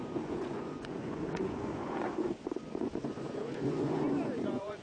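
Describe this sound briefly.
Wind buffeting the microphone in uneven gusts.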